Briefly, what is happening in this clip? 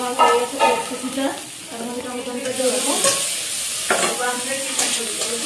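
Sliced onions and green chillies sizzling in hot oil in a kadai, frying the base for a masoor dal tarka. A steel spatula scrapes and clinks against the pan with frequent short strokes over the steady sizzle.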